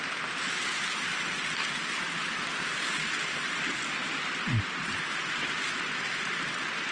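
Steady rain falling on the forest and the tarp overhead, an even hiss, with one brief low sound about four seconds in.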